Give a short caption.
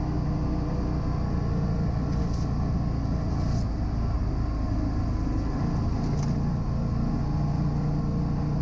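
Can-Am Defender HD10 side-by-side's 976 cc V-twin engine running steadily under way, heard from inside the open cab, with drivetrain and tyre noise.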